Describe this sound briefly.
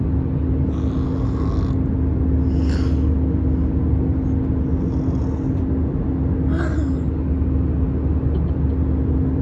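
Steady drone inside an airliner cabin in flight: jet engine and airflow noise with a constant low hum and a steady tone. A few brief faint noises come and go over it.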